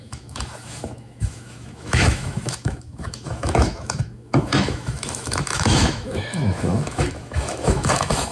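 A cardboard shipping box being torn open by hand: several sharp rips of packing tape and cardboard flaps, the loudest about six seconds in, with lighter rustling and scraping between.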